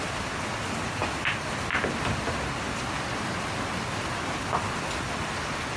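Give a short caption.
Pool balls clicking as a shot is played.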